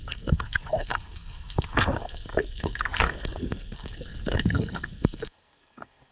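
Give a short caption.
Underwater sound picked up by a spearfisher's diving camera.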